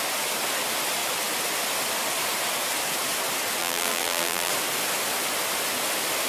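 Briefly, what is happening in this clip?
Small mountain waterfall and rapids: turbulent white water running over boulders and a rock ledge in a steady, unbroken rush. The stream is in high flow after rain.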